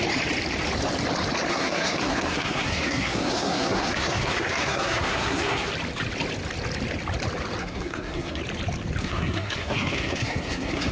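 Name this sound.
lake waves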